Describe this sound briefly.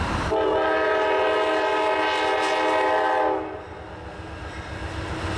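Norfolk Southern freight led by GE Dash 9-40CW diesel locomotives passing close by, engines rumbling, sounding its air horn long, long, short, long: the grade-crossing signal.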